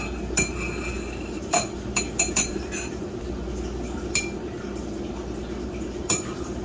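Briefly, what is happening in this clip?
Metal spoon clinking and tapping against a ceramic mug while honey is stirred into coffee.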